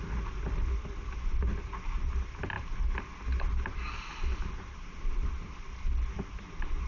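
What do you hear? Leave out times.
Low rumble of a motorcycle on the move, picked up by a bike-mounted camera, with frequent sharp clicks and knocks. A handful of the knocks are loud.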